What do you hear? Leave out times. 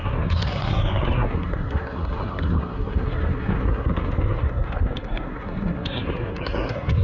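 Wind buffeting the microphone and road spray from the Weped Fold electric scooter riding through rain on a wet road, with sharp ticks of raindrops striking the camera.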